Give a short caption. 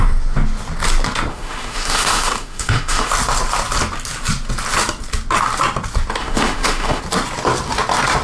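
Hockey card packs being torn open by hand: wrappers crinkling and ripping, with a sharp tearing snap every so often.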